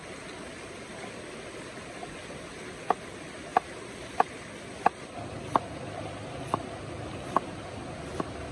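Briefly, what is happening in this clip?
Broad-bladed knife chopping an onion on a wooden cutting board: one chop.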